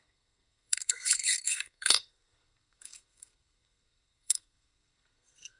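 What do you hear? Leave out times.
Motorcycle clutch parts being handled and fitted by hand: scattered metal clicks and clinks of clutch plates, hub and pressure plate.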